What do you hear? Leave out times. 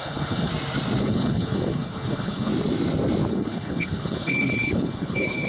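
Wheel loader's diesel engine working hard as it tips a bucket of gravel into a tipper truck.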